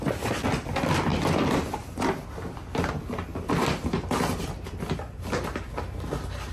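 Paper gift bag rustling and crinkling in irregular bursts as a dog noses and roots around inside it to get at the present.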